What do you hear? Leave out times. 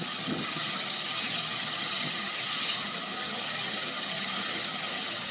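Santa Fe 4-6-2 steam locomotive No. 3415 hissing steam steadily.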